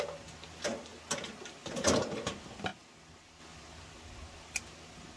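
Irregular plastic clicks, knocks and rattles of microwave door interlock switches and their wires being pulled out of the latch housing, busiest about two seconds in, with a single click near the end.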